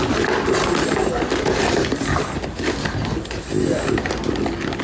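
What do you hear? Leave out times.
French bulldogs tearing and chewing a cardboard box, the cardboard ripping and crackling in irregular bursts.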